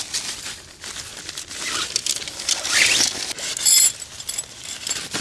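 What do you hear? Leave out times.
Nylon camping-gear fabric rustling and crinkling as it is handled and packed.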